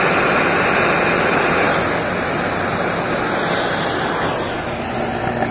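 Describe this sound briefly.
Steady rushing whir of a Pierburg CWA 400 electric coolant pump spinning fast, driven up as its controller reads about 50 °C from the heated intake air temperature sensor, together with the heat gun blowing on that sensor.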